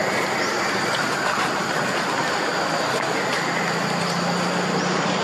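Steady high-pitched drone of forest insects, with a single sharp click a little past the middle.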